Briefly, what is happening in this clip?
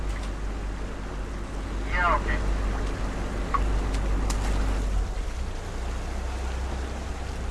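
A fishing boat's engine running steadily on deck.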